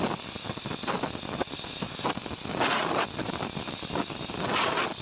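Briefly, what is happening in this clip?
Gas welding torch flame hissing steadily with irregular crackling as filler rod is melted onto an aluminium alloy wheel rim.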